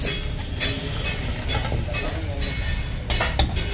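Vegetable hakka noodles stir-frying in a large steel wok: a steady sizzle, with a long metal ladle scraping and clinking against the pan every half second or so. A steady low rumble runs underneath.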